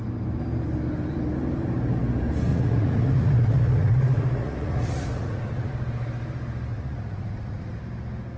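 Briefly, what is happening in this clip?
A GO Transit passenger train rolls by: bilevel coaches clatter past.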